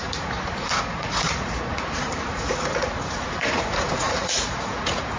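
A small plastic packet being handled and opened: scattered light crinkles and a few sharp clicks, the sharpest about three-quarters of the way through.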